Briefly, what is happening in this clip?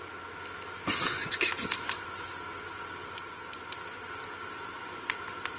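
Crocodile-clip leads being held and worked against a car battery terminal while a home-built circuit is tested.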